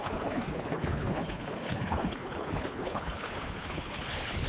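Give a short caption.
Sea water lapping around a surfboard, with wind on the microphone.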